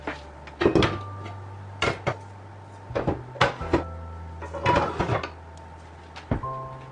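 Cookware being put away in a kitchen cabinet: pans and pot lids knocking and clattering against each other and the shelves in a string of sharp knocks, then the cabinet door shut with a knock near the end.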